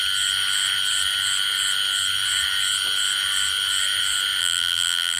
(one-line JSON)
{"title": "Koforidua, Ghana - Bonya Amphibians", "date": "2021-08-22 20:15:00", "description": "Variations of amphibian acoustic phenomena documented in Ghana. Specific species will be identified and documented off and onsite. Acoustic Ecologists are invited to join in this research.\n*This soundscape will keep memory of the place since biodiversity is rapidly diminishing due to human settlements.\nRecording format: Binaural.\nDate: 22.08.2021.\nTime: Between 8 and 9pm.\nRecording gear: Soundman OKM II with XLR Adapter into ZOOM F4.", "latitude": "6.07", "longitude": "-0.24", "altitude": "176", "timezone": "Africa/Accra"}